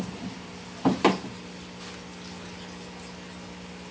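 Liquid sloshing in a plastic barrel as a long wooden pole stirs the solution for rehydrating dried furs, with a couple of louder splashes about a second in. A steady low hum runs underneath.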